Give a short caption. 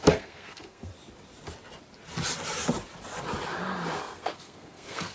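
Cardboard shipping box flaps being lifted and folded back by hand: rustling and scraping of cardboard.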